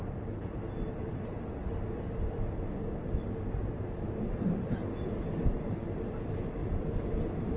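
Passenger train running on the rails: a loud, steady rumble with a steady hum and a few low knocks.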